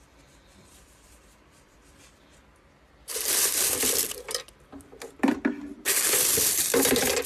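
Tissue packing paper crinkling and rustling as it is pulled out of the pot of a compact electric deep fryer, starting about three and a half seconds in after a fairly quiet start. A single sharp knock comes about five and a half seconds in.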